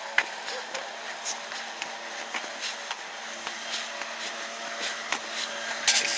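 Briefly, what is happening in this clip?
Footsteps of a person walking on a paved path, with many irregular light clicks over a steady outdoor hiss.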